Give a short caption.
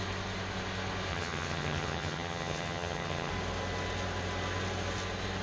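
John Deere 5085M tractor's four-cylinder diesel engine running steadily under way, heard from the cab, with a strong low hum.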